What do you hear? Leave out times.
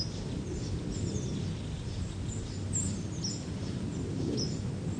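Small birds chirping faintly: many short, high chips scattered throughout, over a low, steady background rumble.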